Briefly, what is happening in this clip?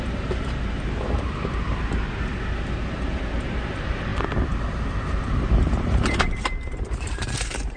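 Steady low rumble and hiss of a Honda Accord 2.4 heard from inside the cabin with the engine running.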